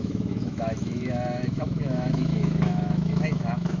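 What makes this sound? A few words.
engine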